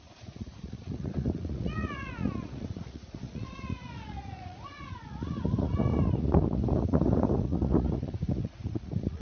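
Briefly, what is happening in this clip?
Rushing noise of skis sliding over snow, coming in uneven surges.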